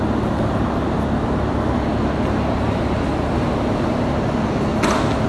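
Steady background noise with a low, even hum and no distinct event, with a short hiss near the end.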